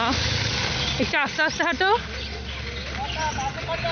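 A high-pitched voice in short, wavering phrases: one right at the start, then four quick syllables a little over a second in, over a steady low rumble.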